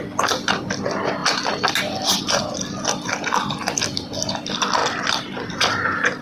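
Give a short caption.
Close-miked eating by hand: biting and chewing fried fish, with frequent sharp crunches and wet mouth clicks. A low steady hum runs underneath.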